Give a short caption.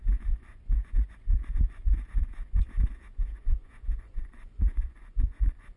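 Footsteps of someone walking on foot with a body-worn action camera.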